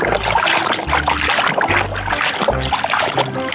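Water splashing and sloshing in a tub as a toy truck is swished and scrubbed by hand, easing off near the end.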